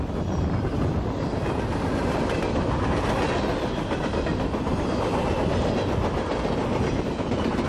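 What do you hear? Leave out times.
Freight train of high-sided open-top cars rolling past at close range: a steady rumble of steel wheels on rail with repeated clattering as the wheels cross the rail joints, swelling and easing slightly as the cars go by.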